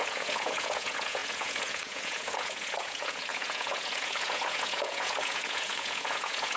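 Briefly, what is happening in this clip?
Hot frying oil at about 400 °F bubbling and sizzling hard around a whole turkey partly lowered into a tall aluminium pot, a steady hiss thick with crackles and pops: the water from the turkey is boiling off in the oil.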